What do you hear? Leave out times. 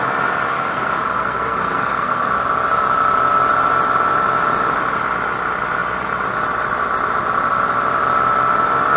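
Paramotor engine and propeller droning steadily in flight.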